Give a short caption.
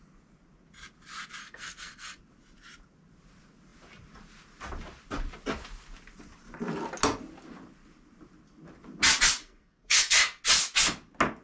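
Cloth rag rubbed along the rifle's wooden forend in groups of short wiping strokes.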